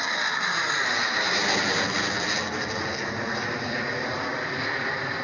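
MiG-21 LanceR fighter's turbojet engine roaring overhead during a low display pass: a loud, continuous jet roar.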